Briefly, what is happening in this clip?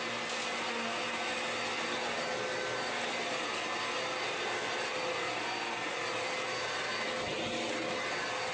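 Bissell PowerForce Helix bagless upright vacuum cleaner, the 10-amp motor version, running steadily while vacuuming carpet, a constant motor hum with a steady whine.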